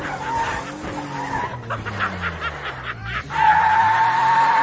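Pickup truck sliding in circles on a wet lot, its engine revving up and down while the rear tyres spin and squeal. The revs dip about three seconds in and climb again, and a loud, wavering tyre squeal takes over from there.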